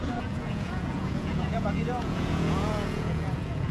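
Steady low rumble of traffic on a busy city street, with people talking in Indonesian over it.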